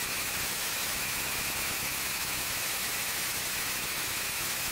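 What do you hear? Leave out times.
CX2 coaxial RC helicopter's electric motors and rotors heard from a microphone riding on the helicopter: a loud, steady hiss with a whine running under it, overloading the small microphone.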